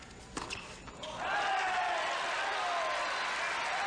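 Two sharp knocks of the tennis ball in the first second, then a loud crowd cheering with shouts from about one and a half seconds in, as the point ends.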